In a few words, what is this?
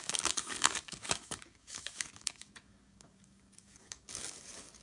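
card pack wrapper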